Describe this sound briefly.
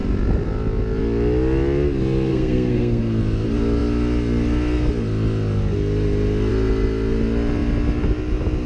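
KTM 1290 Super Duke R's V-twin engine through an Akrapovic exhaust, heard on board while riding. The revs climb and drop sharply again and again as the bike accelerates through the gears and rolls off for corners.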